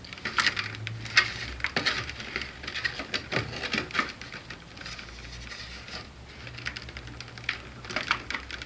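Toy packaging being handled: a clear plastic tray and cardboard box crackle and tap in irregular small clicks while scissors cut the ties still holding the figure in.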